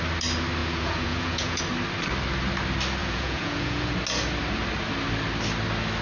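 Light metal clicks and taps as a chuck key and small metal parts are handled against a drill press head. Two sharp clicks, about half a second and about three and a half seconds in, stand above a few softer ones.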